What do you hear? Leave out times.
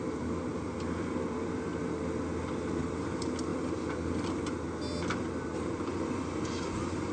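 JCB 3DX backhoe loader's diesel engine running steadily under load while the backhoe swings and dumps soil into a dump truck, with a few scattered sharp clicks.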